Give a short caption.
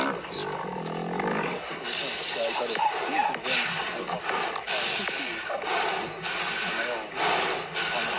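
Lions growling as they attack and feed on a downed Cape buffalo.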